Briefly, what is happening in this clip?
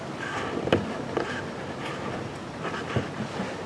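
A few faint, sharp clicks over a low, steady background.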